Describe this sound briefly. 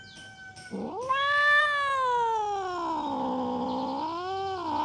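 A cat yowling angrily, caterwauling.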